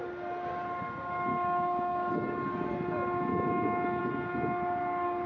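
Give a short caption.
Indian electric locomotive sounding its horn in one long continuous blast as the passenger express approaches, over the rumble of the train on the track.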